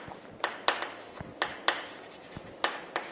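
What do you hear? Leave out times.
Chalk on a chalkboard.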